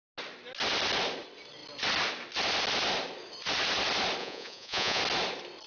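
Machine gun fired from a bipod, about five bursts of automatic fire, each under a second long, echoing in an indoor shooting range.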